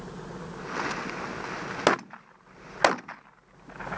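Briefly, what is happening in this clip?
The last two loud quacks of a mallard-style quacking sequence, most likely a hunter's duck call.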